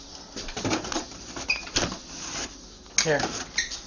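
Kitchen handling noise with two sharp knocks, about one and two seconds in, as things are moved and set down; a man says "Here" near the end.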